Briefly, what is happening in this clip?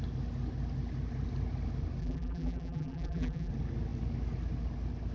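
Steady low drone of a vessel's diesel engine, growing slowly louder, with wind rumbling on the microphone.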